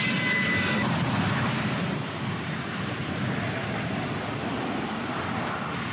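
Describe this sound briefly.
Ilyushin Il-62 jet airliner landing and rolling out on a grass runway: steady jet engine noise.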